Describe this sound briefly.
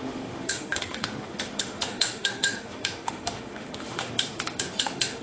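A metal spoon stirring a thick, wet spice paste in a ceramic bowl: a steady scraping with frequent irregular clinks of metal against china.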